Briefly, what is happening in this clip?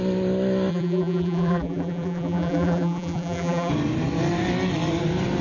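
Race UTV engines running hard at high revs as the cars slide through dirt turns, the pitch dipping and rising with the throttle.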